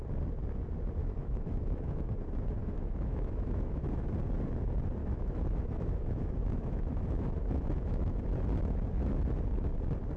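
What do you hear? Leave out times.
Wind rumbling on a helmet-mounted microphone over the BMW R1150GS's boxer-twin engine.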